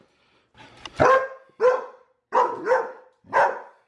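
A white short-haired dog barking, about six short, loud barks starting a second in, two of them close together in the middle.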